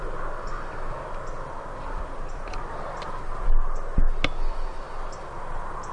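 Outdoor ambience with distant birds calling over a steady hiss, and two sharp clicks about three and four seconds in.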